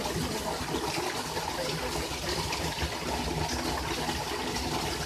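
A strong stream of water gushing from a pipe and splashing into the water of a well, steady throughout. The well is being filled so that a cow trapped in it floats up.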